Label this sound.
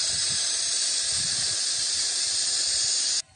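propane cylinder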